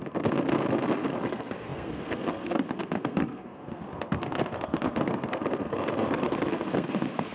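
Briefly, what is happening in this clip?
Fireworks display with aerial shells bursting. A few separate bangs come first.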